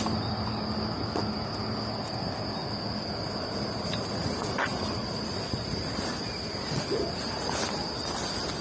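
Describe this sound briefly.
Insects trilling.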